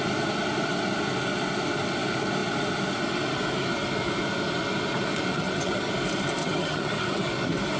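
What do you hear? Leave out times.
A steady hiss, with a few light clicks and taps as small parts are handled on the bench.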